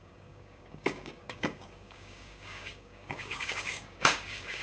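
Close-up chewing and mouth sounds of someone eating with a full mouth: scattered sharp clicks, a short raspy stretch of fast scratchy crunching about three seconds in, and a louder sharp click just after four seconds.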